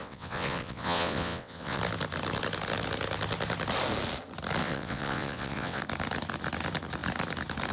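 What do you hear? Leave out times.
Nitro-burning 8-71 supercharged, fuel-injected 430 Buick V8 idling loud and choppy in a cackle, the uneven, crackling firing coming straight out of short open exhaust headers.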